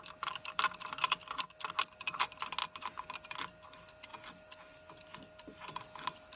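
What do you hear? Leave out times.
Metal parts clinking and rattling as a piston is handled on and off a mounting fixture in a lathe's four-jaw chuck.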